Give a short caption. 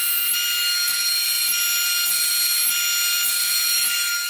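Shapeoko CNC router spindle starting up and running with a steady high whine while the bit cuts a shallow one-pass pocket in mahogany.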